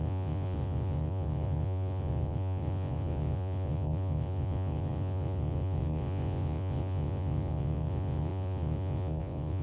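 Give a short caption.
Wrecker crane truck's engine running steadily with a deep, even hum while its boom is worked.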